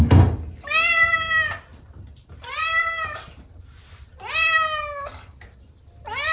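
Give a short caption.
Silver tabby cat meowing repeatedly.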